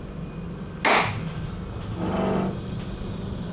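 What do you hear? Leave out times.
Inside a Bombardier M5000 tram: a steady electrical hum.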